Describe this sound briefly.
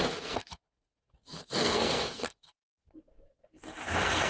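A blade cutting through kinetic sand with a crisp, crunchy scrape. It starts as a busy stretch of uneven scraping and small clicks.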